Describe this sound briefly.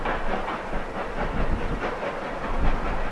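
Beyer-Peacock 2-4-0T tank steam locomotive working a train, its chimney exhaust beating in a steady, even rhythm.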